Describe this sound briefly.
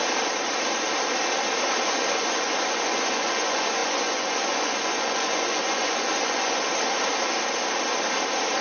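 The Gastein waterfall: a large volume of water rushing steadily down a steep rock cascade, an even, unbroken noise.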